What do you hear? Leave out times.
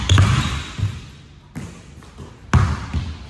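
A basketball dribbled on a hardwood gym floor: about six irregular bounces, each ringing in the large hall.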